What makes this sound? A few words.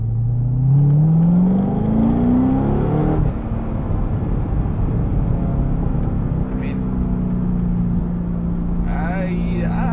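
car engine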